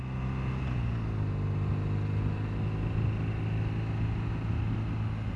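BMW R1200GS motorcycle's boxer-twin engine running under way at a steady road speed, picking up slightly in the first second and then holding an even note.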